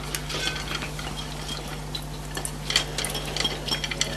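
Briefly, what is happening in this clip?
Washed yellow moong lentils being tipped by hand into a metal cooking pot: faint, scattered small ticks and soft pattering as the grains land, over a steady low hum.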